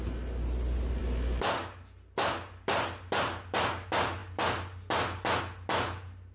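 A rapid string of about a dozen gunshots, mostly two or three a second, each with a short echo. A steady low rumble runs before the first shot, about one and a half seconds in.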